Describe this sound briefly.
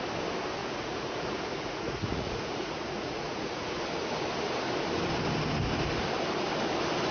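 Steady rush of the open sea along a cruise ship under way, mixed with wind, which buffets the microphone in low gusts a few times.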